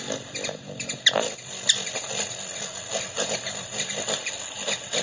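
Anna's hummingbird calling: a rapid run of short chips and squeaks, with a few sharp, high notes sliding downward standing out, about one and one and a half seconds in.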